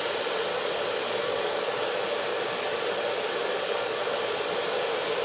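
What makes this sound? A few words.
server fans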